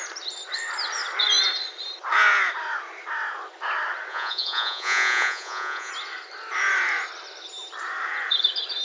Mathry, UK - Mabws Bridge Rookery
Recorded at Mabws Bridge Caravan Park using a Zoom H4 & its built in microphones. Weather conditions were good, bright, clear with just a few patches of early morning mist. Recorded around the time the Rooks were waking & before they headed off to the surrounding fields for the day.